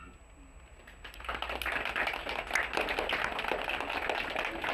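An audience of schoolchildren applauding, the clapping breaking out about a second in and continuing as a dense, irregular patter of many hands.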